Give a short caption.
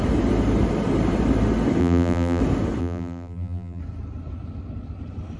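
Boat engine running at speed.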